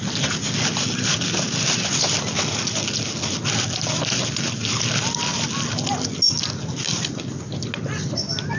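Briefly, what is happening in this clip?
Hand-eating sounds: fingers tearing apart cooked chicken on a plate, with scattered small crunches and clicks.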